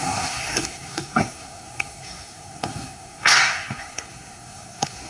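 Stunt scooter knocking and clattering on concrete skatepark ramps: several sharp hits a second or two apart, the loudest and longest-ringing about three seconds in, with faint rolling and clicks between them.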